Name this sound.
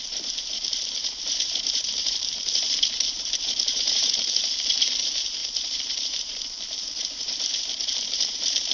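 horses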